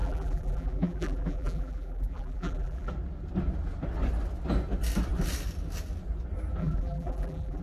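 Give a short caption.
A train running along the track, heard from the driving cab.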